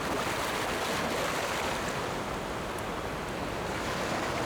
頭城鎮大坑里, Yilan County - Standing on the rocks
Standing on the rocks, Sound of the waves, In the beach, Hot weather
Zoom H6 MS+ Rode NT4
26 July 2014, ~18:00